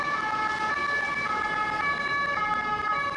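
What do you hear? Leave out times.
French police two-tone 'pin-pon' sirens sounding high-low, more than one siren overlapping out of step, over street traffic.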